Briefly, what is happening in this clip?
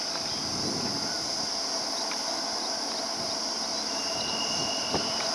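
Steady high-pitched insect drone, with the faint running of an approaching WAG-9H electric locomotive and its train underneath.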